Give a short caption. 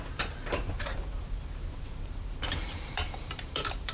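Small metal sockets and hand tools clicking and clinking as they are picked up and tried for size. The clicks come in two clusters.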